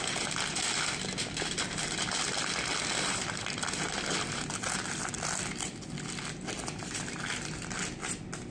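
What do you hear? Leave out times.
Aluminium foil crinkling in the hands as it is folded and pressed tightly around a piece of food, in irregular crackles.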